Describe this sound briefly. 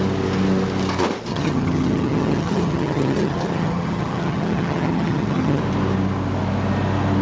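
Husqvarna YTH22V46 lawn tractor's V-twin engine running steadily with the mower deck engaged, cutting through tall grass and brush.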